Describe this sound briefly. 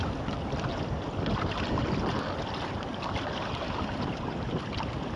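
Water lapping and splashing against the hull of a Hobie Adventure Island sailing trimaran under way.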